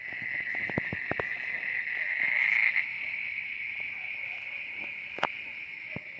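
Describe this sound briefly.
A small animal calling from the ground: a loud, high, rapidly pulsing trill held at one pitch.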